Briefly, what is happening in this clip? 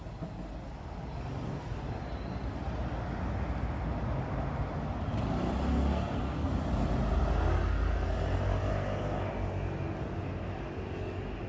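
Street traffic at a city intersection.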